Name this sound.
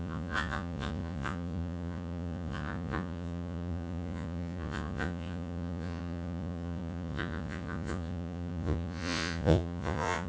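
screwdriver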